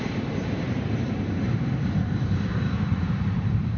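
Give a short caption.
Boeing 767-300ER's twin jet engines at takeoff thrust during the takeoff roll: a loud, steady rush with a faint high whine.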